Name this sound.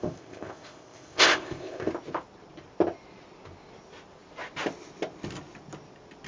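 handling noise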